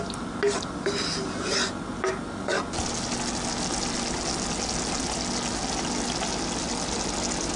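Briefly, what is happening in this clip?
Chopped onions sizzling in butter in a frying pan.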